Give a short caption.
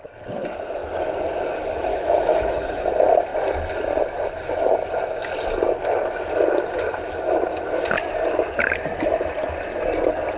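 Water splashing at the surface.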